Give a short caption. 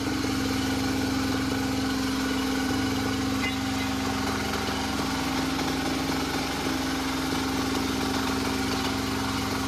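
Single-cylinder diesel engine running steadily, driving the hydraulic pump of a concrete block moulding machine.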